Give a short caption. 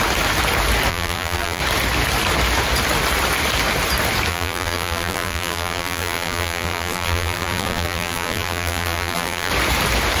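Steady rain falling: an even, dense hiss of drops with faint individual drop ticks, holding at one level throughout.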